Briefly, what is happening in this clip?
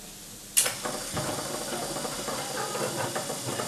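Small electric gear motor of a model automatic sliding gate running as the gate slides closed along its track.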